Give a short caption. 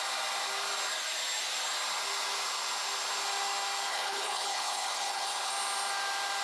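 DeWalt DW618 router running with a 90-degree V-groove bit, cutting a groove in a wooden sign: a steady, high motor whine over the hiss of the cut.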